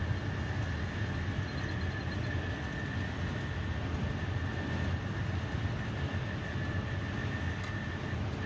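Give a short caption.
Cab noise of a vacuum truck driving on a highway.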